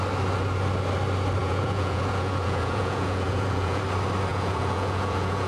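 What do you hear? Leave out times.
Cabin drone of a Cessna Caravan in flight: the single turboprop engine and propeller run steadily, a loud, unchanging deep hum under a constant rush of engine and air noise, heard from inside the cabin.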